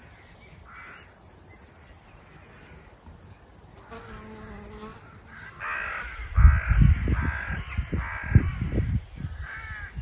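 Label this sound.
crow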